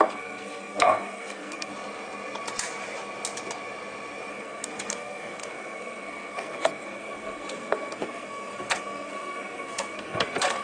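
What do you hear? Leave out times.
Cordless drill/driver with a socket extension running in short bursts, driving bolts into plastic ductwork.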